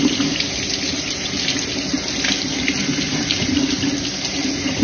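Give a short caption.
Kitchen faucet running into a sink while hands are washed under it, with small spatters of water over a steady hiss.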